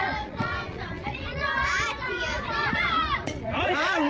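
Children's voices chattering and calling out, then a single sharp crack about three and a half seconds in as the bat strikes the softball, followed by louder cheering.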